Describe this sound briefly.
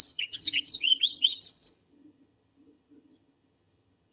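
Caged black-throated canary singing.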